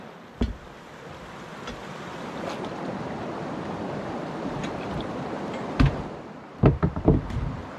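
A floating dock of plastic bins and lumber poled through flooded creek water with a long wooden pole, with a steady rush of stirred water. There is a sharp knock about half a second in, and near the end a heavy thump and then a quick cluster of thumps on the wooden deck.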